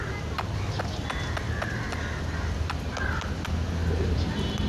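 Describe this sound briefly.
Sharp clicks, a dozen or more at irregular intervals.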